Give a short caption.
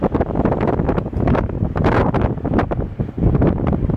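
Wind buffeting the camera's microphone in loud, uneven gusts, with ocean surf beneath.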